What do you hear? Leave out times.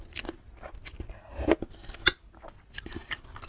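Close-miked eating of beef meatballs and noodles in soup.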